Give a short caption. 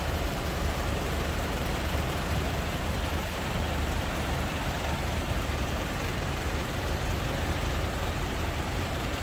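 Several farm tractors' diesel engines idling close by, a steady low rumble with a bit of noise, over the general hubbub of people.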